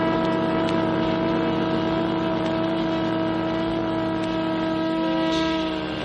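Jazz horn ensemble of brass and saxophones holding a long sustained chord that fades near the end. Faint surface clicks come from the vinyl record.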